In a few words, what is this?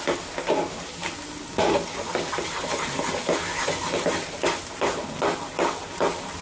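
stirring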